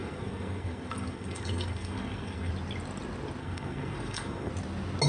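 Water poured from a steel vessel into a measuring cup, a faint trickle and drip, with one sharp knock near the end.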